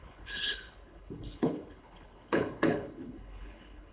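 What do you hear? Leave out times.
White ceramic coffee press jug clinking and knocking against a wooden tabletop as it is handled and set down: about six separate knocks with short ringing tails.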